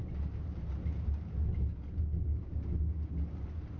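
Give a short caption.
Thunder rolling in one long, deep rumble that swells and eases without stopping.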